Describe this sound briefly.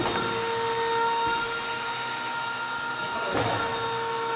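Automatic coil-taping machine running while it wraps insulation tape onto high-voltage coil bars. It makes a steady whine, with a few sharp clicks and a high hiss that comes and goes.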